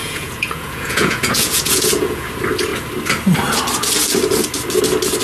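A bristle brush mixing oil paint on a cardboard palette, then stroking it onto the painting: a string of short, soft brushing strokes.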